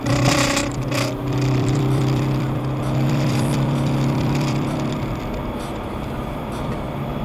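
Car cabin sound while driving: a steady engine hum with road noise, and two short rushing noises about half a second in.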